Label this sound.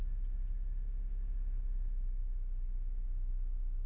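car engine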